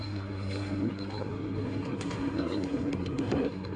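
Ford pickup running with a steady low hum, and a single sharp thunk about three and a half seconds in as the hood latch is popped.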